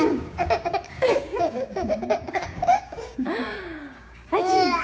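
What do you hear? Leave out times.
Baby laughing in repeated bursts.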